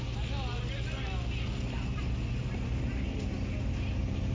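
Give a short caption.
Boat engine running steadily with a low drone, heard from on deck of the moving boat.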